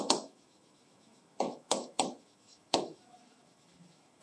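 Marker pen writing on a whiteboard: about seven short, sharp taps and strokes at irregular intervals as the letters are formed.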